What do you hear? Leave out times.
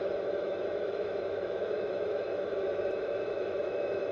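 Metal lathe turning a 4140 alloy steel shaft at a low spindle speed, a turning tool cutting the diameter under a coolant stream.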